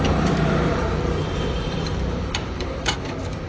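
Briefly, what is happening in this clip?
Piaggio Ape engine running steadily with a low drone, and a few sharp clicks scattered through.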